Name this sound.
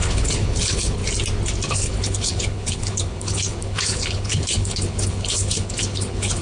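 mortar and pestle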